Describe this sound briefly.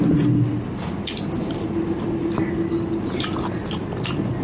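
Close-miked chewing of rice and spicy chicken curry, with frequent short clicks of the mouth throughout.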